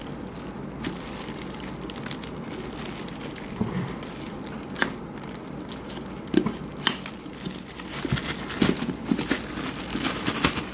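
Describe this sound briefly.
Plastic packaging crinkling and rustling as items are handled inside a cardboard box.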